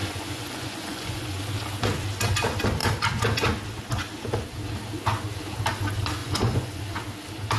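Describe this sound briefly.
Chopped tomatoes, onion and garlic sizzling in oil in a non-stick frying pan, stirred with a spatula that scrapes and clicks against the pan many times.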